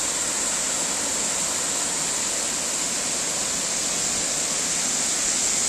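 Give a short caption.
Large waterfall rushing steadily.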